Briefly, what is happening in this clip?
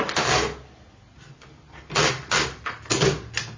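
Underwood manual typewriter being readied.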